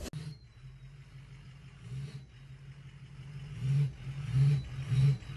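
Pickup truck engine heard from inside the cab, running low and steady, then revved in three quick throttle blips over about a second and a half near the end.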